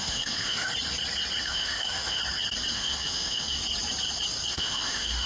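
Insects chirping in an even, rapid pulse of about five chirps a second over a constant high-pitched buzz.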